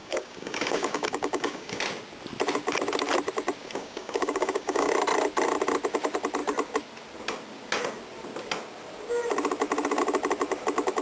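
A cat purring loudly close by, in rapid rhythmic phrases of a second or two with short breaks between them, along with a few sharp taps.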